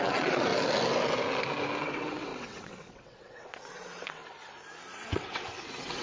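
Small electric RC plane's Racerstar BR2212 1400KV brushless motor and propeller as the plane rolls on a road: a rushing noise, loudest about half a second in, then the motor's whine dropping in pitch as it throttles down. It is followed by a brief rising and falling whir and a single sharp tick.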